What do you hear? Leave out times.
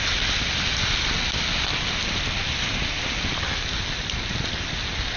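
Small wood fire crackling, with scattered sharp pops over a steady sizzling hiss, as freshwater mussels roast in their shells on a rack above the flames.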